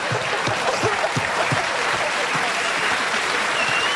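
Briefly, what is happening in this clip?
Studio audience applauding and laughing after a joke.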